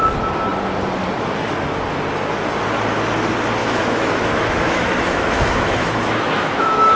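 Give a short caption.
Airport jet noise: a steady high whine comes and goes over a background rumble.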